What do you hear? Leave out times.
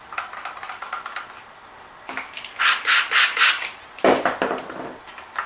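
A stir stick scraping round a plastic cup as acrylic pouring paint is stirred, in bursts of rubbing strokes, the loudest a quick run of about five strokes.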